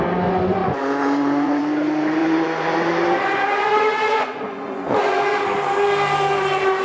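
Mazda four-rotor rotary engine in a Group C race car at full throttle: a loud, high-pitched wail climbing steadily in pitch. About four and a half seconds in it briefly dips and breaks off, then climbs again.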